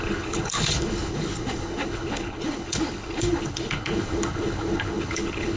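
Scattered small clicks and taps from the bolt, tool and switch being handled while the endstop switch is fixed to the printer's frame, with the sharpest click about half a second in. A faint steady hum runs underneath.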